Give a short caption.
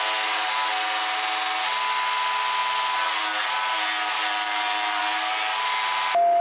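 Workshop power tools in quick succession, changing abruptly from one machine to the next: a table saw cutting plywood.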